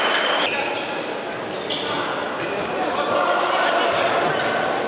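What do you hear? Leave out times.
Spectators' voices and shouting echoing around an indoor sports hall, with the thuds of a futsal ball being kicked and bouncing on the court.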